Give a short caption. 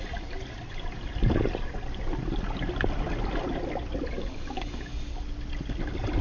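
Muffled underwater pool sound from a submerged camera: scuba regulator bubbles gurgling and trickling, with scattered small clicks and knocks.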